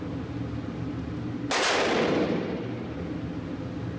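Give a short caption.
12-gauge Mossberg 500 pump shotgun firing Winchester Super X shells.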